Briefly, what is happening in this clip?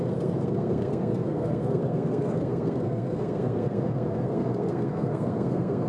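Jet airliner cabin noise in flight: an even, deep rushing drone of engines and airflow, steady throughout with no changes.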